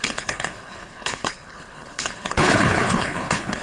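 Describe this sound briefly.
Ground fountain fireworks spraying sparks with a steady hiss and dense crackling.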